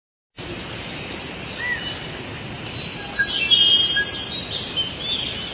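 Forest ambience: assorted birds chirping and whistling over a steady background hiss. It starts after half a second of silence and fades out near the end.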